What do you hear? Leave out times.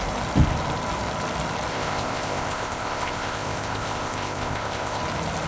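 Shawarma meat and onions simmering in their own juices in a pot, a steady hiss.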